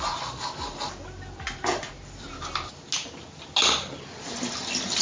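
Toothbrushing, a soft scrubbing for about the first second, then a few short clicks and knocks as things are handled at a bathroom basin, the loudest a sharp knock about four seconds in.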